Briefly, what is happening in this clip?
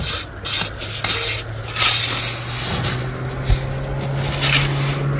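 Hand trowel scraping and smoothing wet concrete on a roof slab in short, irregular strokes.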